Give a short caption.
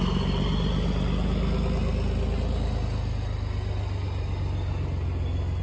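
Heavy engine running steadily with a low drone.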